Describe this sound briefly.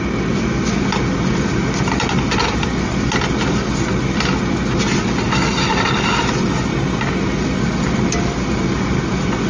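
A kitchen utensil clicking and scraping against a pan as cubed pickles are stirred into cooking ground meat, over a steady low hum.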